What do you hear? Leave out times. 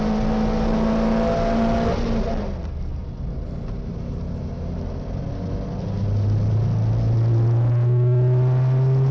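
Toyota Avanza 1.3-litre four-cylinder engine and exhaust pulling hard through the gears, heard from inside the cabin. The revs climb with two upshifts, hold high near 6,000 rpm.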